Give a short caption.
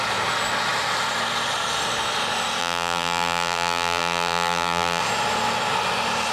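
New Holland 2025 self-propelled forage harvester running under load while picking up and chopping grass windrows for silage: a loud, steady mechanical drone with high whining tones from the engine and chopping drum.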